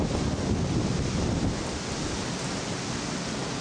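Strong thunderstorm wind gusting through trees with rain falling, the gusts buffeting the microphone as a low, uneven rumble under a steady hiss.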